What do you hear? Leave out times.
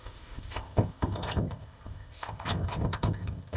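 A heavy hermetic refrigeration compressor being rocked and shifted by hand off its mounting base: irregular knocks, bumps and scraping of its steel shell against the base and cabinet, with handling noise throughout.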